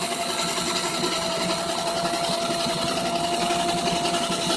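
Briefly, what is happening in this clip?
Electric drill running continuously, boring a pilot hole with a small bit into a stripped carburetor screw head. The motor whine wavers slightly in pitch as the load on the bit changes.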